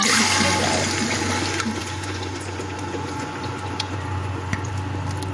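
Wet ground onion-tomato-yogurt masala paste poured into hot oil in a metal cooking pot: a loud rushing hiss and sizzle in the first second that gradually dies down, with a few light clicks.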